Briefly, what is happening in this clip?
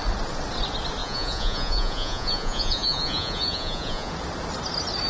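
Small songbirds chirping and trilling almost continuously, with short high notes.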